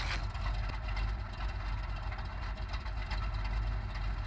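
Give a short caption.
Chevrolet pickup's engine idling through its exhaust, before the exhaust modifications.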